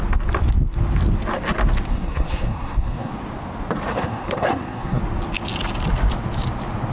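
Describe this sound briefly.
Serrated knife sawing through a redfish's large, tough scales and along its backbone: irregular scraping and crackling strokes as the blade catches on the scales. A steady low rumble runs underneath.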